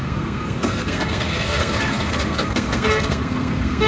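Road traffic running steadily, with a light click about a second in and a short, faint vehicle horn toot around three seconds in.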